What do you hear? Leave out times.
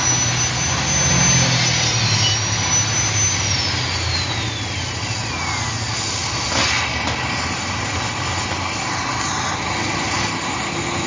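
Gas cutting torch running with a steady roaring hiss as it cuts through the first internal baffle inside a motorcycle muffler. A thin high whistle holds steady through most of it.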